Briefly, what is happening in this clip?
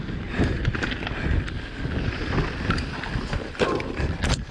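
Electric mountain bike ridden fast down a dirt and stony singletrack: tyres running over the dirt and the bike rattling with many short knocks over bumps, under a heavy rumble of wind buffeting the microphone.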